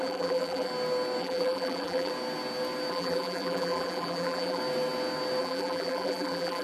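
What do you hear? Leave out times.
Electric stand mixer switching on and running steadily, beating cake batter.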